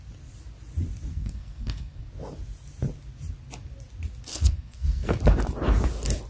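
Handling of trading cards and their foil pack wrappers: soft clicks and rustles, then busier tearing and crinkling of a wrapper over the last two seconds.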